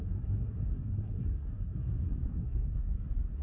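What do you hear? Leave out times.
Steady deep vehicle rumble that goes on without a break, with a faint drifting engine hum.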